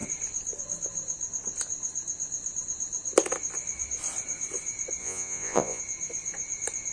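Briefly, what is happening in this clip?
Crickets trilling steadily.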